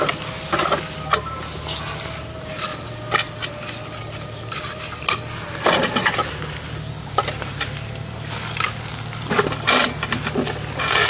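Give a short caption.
Plastic bottles knocking against a metal basin and against each other as they are lifted out one at a time: scattered clunks and rattles.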